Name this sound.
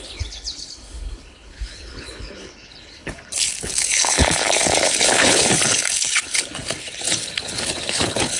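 pouring water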